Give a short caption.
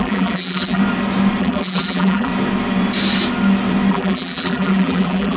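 K40 CO2 laser cutter vector-cutting a Mylar stencil between sheets of wet paper.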